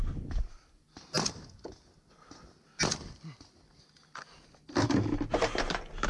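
Two single gunshots about a second and a half apart, sharp and clipped on the camera microphone. From about five seconds in comes a denser stretch of rattling and handling noise.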